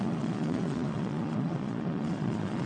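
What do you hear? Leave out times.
Steady engine and tyre rumble inside the cabin of a moving VW T5 Transporter van.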